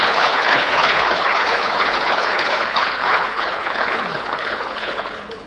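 Applause from the deputies' benches in a parliamentary chamber, heard on an old archival recording, dying away over about six seconds.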